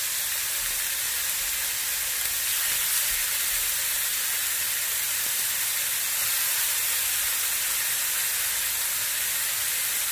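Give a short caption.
Seasoned monkfish pieces sizzling steadily as they sear in hot oil in a nonstick frying pan, a constant frying hiss.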